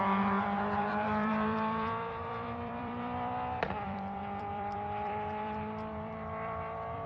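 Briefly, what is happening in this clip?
Rally car engine accelerating hard.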